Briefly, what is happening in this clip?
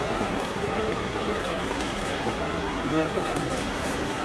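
Steady background noise of traffic and people, with faint indistinct voices and no clear single event.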